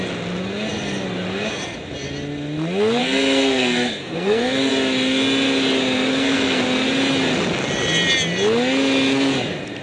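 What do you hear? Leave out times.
Snowmobile engine heard from on board, revving up and falling back again and again as it pushes through deep powder snow.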